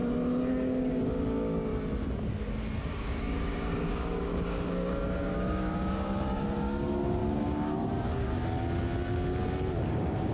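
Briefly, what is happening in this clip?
Aprilia Tuono V4 Factory's 1077 cc V4 engine at full track pace, heard onboard. Its pitch climbs hard under acceleration and drops away on the brakes several times.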